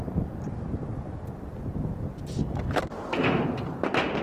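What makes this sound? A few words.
skateboard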